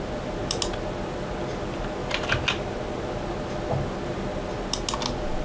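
A few computer keyboard keystrokes, single and in quick pairs, about a second in, around two and a half seconds in and near the end, over a faint steady hum.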